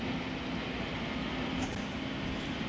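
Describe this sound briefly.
Scania N230UB bus's rear-mounted diesel engine running steadily, heard inside the passenger saloon as a constant hum under a wash of cabin and road noise.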